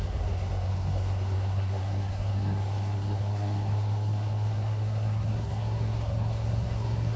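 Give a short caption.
1976 Ford F-250 pickup's engine heard from inside the cab while driving.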